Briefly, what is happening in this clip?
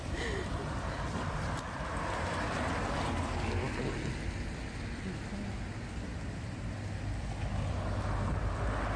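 Road traffic.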